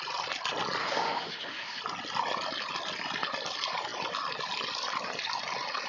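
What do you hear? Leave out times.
Water gushing steadily from the outlet of a black plastic irrigation pipe and splashing into a muddy pool.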